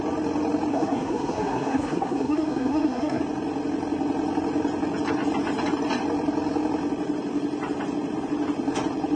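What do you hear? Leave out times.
JCB 3DX backhoe loader's diesel engine running steadily as the machine works, with a few faint knocks here and there.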